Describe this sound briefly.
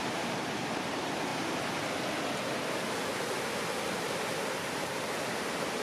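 Mystic Falls rushing steadily, a waterfall of about a 70-foot drop that comes down as a cascade over multiple levels.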